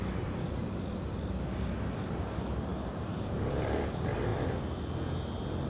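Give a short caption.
Crickets and other night insects chirring steadily.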